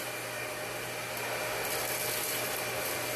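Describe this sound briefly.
Dyson Ball Multifloor vacuum running steadily through its hose-tool nozzle, which is rubbed over carpet and sucks up spilled rice. The steady motor whine is joined several times by louder stretches of hiss as the nozzle pulls in the debris.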